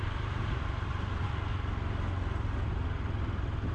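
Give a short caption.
Honda Super Cub C125's single-cylinder four-stroke engine and exhaust while riding, over a steady rush of noise.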